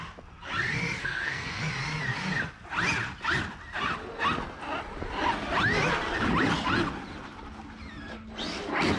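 Brushless electric motor and drivetrain of a Traxxas RC monster truck whining as it revs up and down in quick throttle bursts, with tyres churning through snow.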